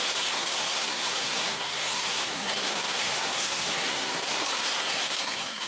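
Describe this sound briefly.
Heavy rain hitting a car's windshield and roof, heard from inside the car.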